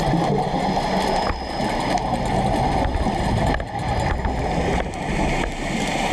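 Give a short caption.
Underwater gurgling and bubbling picked up by a diver's camera in its housing, steady throughout.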